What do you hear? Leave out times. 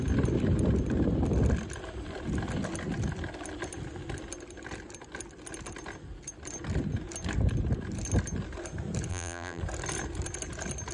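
Mountain bike riding down a dirt trail: tyres rolling and crunching over the dirt, with the bike rattling and knocking over bumps.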